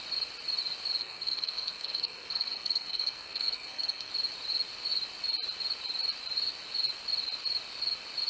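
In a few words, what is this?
cricket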